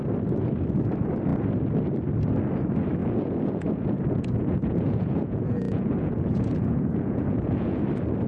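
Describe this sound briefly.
Wind buffeting the camera microphone: a loud, low, gusting rumble, with a few faint sharp ticks in it.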